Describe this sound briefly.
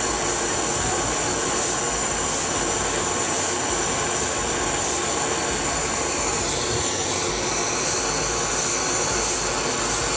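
Steady, continuous noise of a motor-driven machine or power tool running, with a high whine on top.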